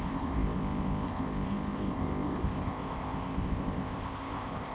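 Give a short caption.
Woodland ambience: a steady background rush with a small bird giving short, high, thin calls again and again.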